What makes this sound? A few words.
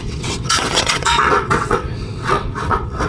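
steel bars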